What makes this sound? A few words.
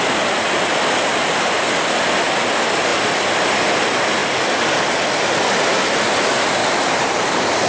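creek rapids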